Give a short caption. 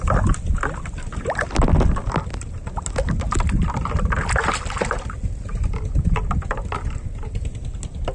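Pond water splashing and sloshing in short, irregular bursts around floating plastic bottles, with scattered small knocks.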